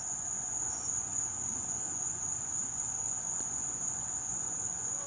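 Steady, high-pitched chorus of night insects.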